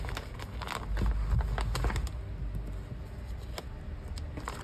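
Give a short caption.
Clear plastic sleeves and paper packaging bags crinkling and rustling in the hands, with many sharp crackles and taps as the packets are handled and a bag is folded shut.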